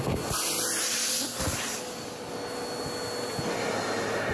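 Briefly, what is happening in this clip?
Bissell CleanView vacuum running with its hose, a plastic cup over the nozzle, sucking deflated balloons and small white erasers off carpet. The motor runs at a steady pitch.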